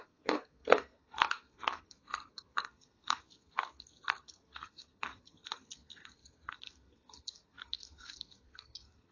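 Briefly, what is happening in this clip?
Close-miked crunchy chewing of raw green salad vegetables.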